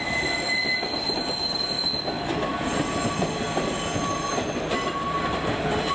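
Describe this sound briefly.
Level-crossing alarm ringing steadily while a two-car KiHa 47 diesel railcar set rolls slowly past with its engines running.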